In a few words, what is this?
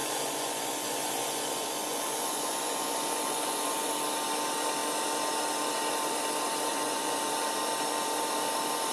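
lathe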